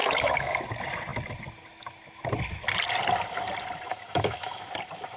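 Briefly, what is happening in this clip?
Kayak rolling over in pool water.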